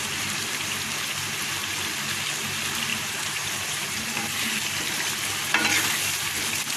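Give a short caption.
Mince filling with chopped tomato sizzling steadily in a metal pan. A wooden spatula stirs it, scraping and knocking against the pan now and then.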